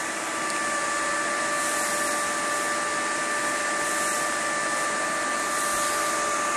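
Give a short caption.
Cooling fans on a liquid-nitrogen-cooled PC test bench running steadily under benchmark load, a whirring hiss with a constant high whine.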